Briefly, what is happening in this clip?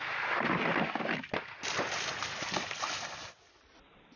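A skimboard skimming over a thin sheet of water on wet sand, with splashing, a few sharp slaps and wind on the microphone. The water noise comes in two louder surges.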